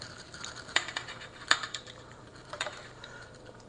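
Metal kitchen tongs clicking lightly against a stainless steel bowl of batter a few times, as a catfish fillet is handled in it.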